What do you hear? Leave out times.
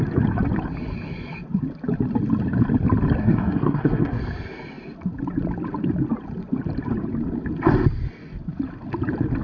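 Scuba diver breathing through a regulator underwater: a short hiss on each inhale.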